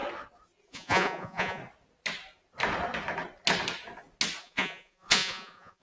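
Chalk writing on a chalkboard: about a dozen faint, short taps and scratches at irregular intervals as the strokes of the letters are made.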